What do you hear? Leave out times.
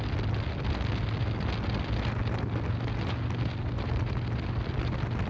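Harley-Davidson Dyna Super Glide Custom's S&S 107 cubic inch V-twin running steadily through a Vance & Hines 2-into-1 exhaust while riding, under heavy wind noise on the microphone.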